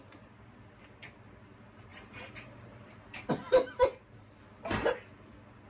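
People coughing and spluttering as they try to drink water from plastic bottles with cheek-retractor mouth guards holding their lips open. The sound comes in a few short loud bursts partway through, and loud laughter breaks out near the end.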